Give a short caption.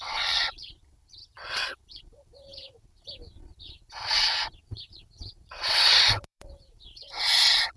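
Barn owls in the nest giving harsh hissing calls.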